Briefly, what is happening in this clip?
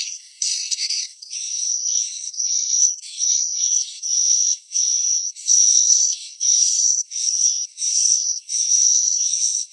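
Recorded swiftlet calls of the kind played as a swiftlet-house lure ('inap panggil' sound, to call birds in and keep them roosting).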